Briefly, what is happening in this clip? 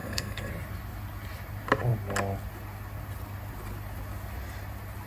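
A few sharp clicks and taps of a screwdriver working the screws in the plastic housing of a Ring Alarm outdoor siren.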